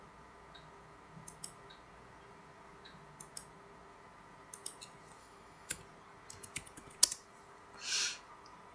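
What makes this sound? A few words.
computer mouse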